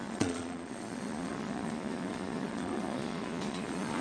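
A steady low mechanical rumble, like a running kitchen appliance, with a single knock about half a second in and a few faint clicks later.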